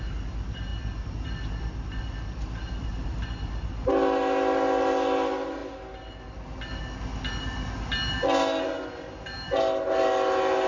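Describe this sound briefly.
Freight train horn sounding for the crossing.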